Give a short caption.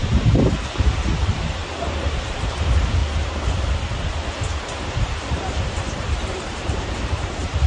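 Steady outdoor rushing noise.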